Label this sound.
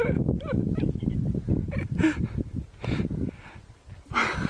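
laughter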